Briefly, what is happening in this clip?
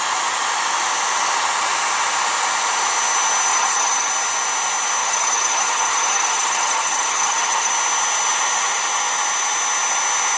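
Trim router on a Mostly Printed CNC running at speed while its bit cuts into foam board: a steady high-pitched motor whine with a thin high whistle over it.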